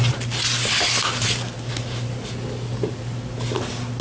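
Paperback book pages being turned and handled: papery rustles in the first second and a half and again near the end, over a faint steady low hum.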